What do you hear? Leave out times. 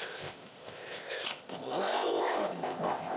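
Zipper on a hard-shell suitcase being pulled shut around the case: a rasping buzz that rises and falls in pitch as the pull speeds up and slows, with a few clicks along the way.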